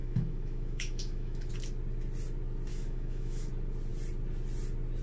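Soft squishing and swishing of hands working conditioner through wet, coily hair. A dull thump and a couple of sharp clicks come in the first second or so, over a steady low hum.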